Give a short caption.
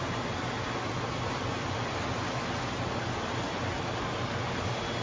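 Steady rush of wind and water with a low engine hum underneath, as heard from a boat out on the sea.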